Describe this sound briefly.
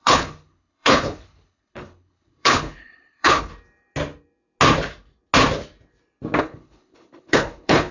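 Hammer striking wood strips on a plywood floor.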